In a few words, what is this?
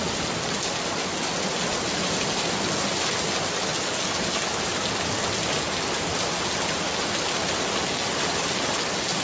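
rain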